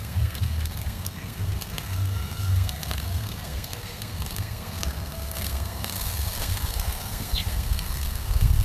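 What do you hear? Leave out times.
Beef chunks sizzling on a charcoal grill grate, with a steady hiss and scattered crackling pops from the fat and coals.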